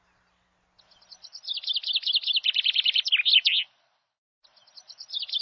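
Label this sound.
songbird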